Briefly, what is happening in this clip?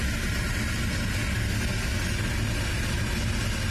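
Aircraft pushback tug's engine running steadily under load while pushing back a Boeing 737-800 on a towbar, heard from inside the tug's cab. It is a deep, even engine sound with a constant high hiss over it.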